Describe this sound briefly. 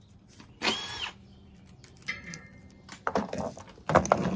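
Cordless drill running in bursts.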